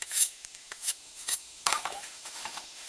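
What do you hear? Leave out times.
Machete blade chopping into a green bamboo culm.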